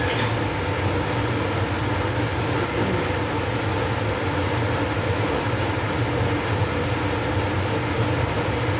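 Blower of a laminar-flow clean bench running: a steady airy drone with a strong low hum and a few steady tones above it.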